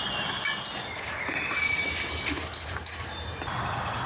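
Woodland birds singing and chirping in several high phrases, with three light clicks of metal camp cookware being handled.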